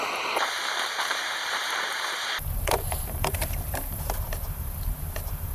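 Hard handling knocks and clicks as carbon-fibre landing gear is fitted to a foam RC plane fuselage: a click at the start, then one sharp knock about two and a half seconds in, with light ticks between.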